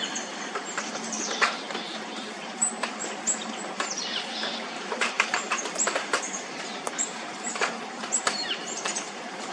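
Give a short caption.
Hummingbirds' short, high chip calls and ticks, scattered irregularly, over a faint steady hum.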